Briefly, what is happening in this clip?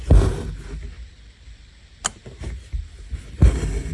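Hand embroidery in a wooden hoop.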